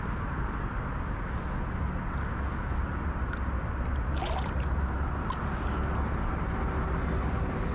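Water sloshing and gurgling beside a canoe, over a steady low rumble. A short burst of sharp splashy clicks comes about halfway through.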